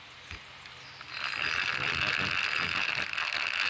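Fishing reel being cranked, starting about a second in: a fast run of fine mechanical clicks from the reel's gears as line is wound in.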